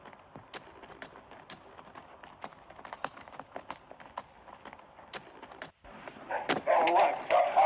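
Horses' hooves clopping in an irregular patter of short knocks. After a brief dropout, louder voices come in near the end.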